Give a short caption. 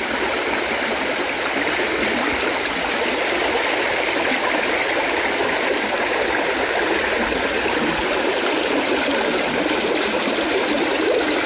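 Steady rush of flowing water.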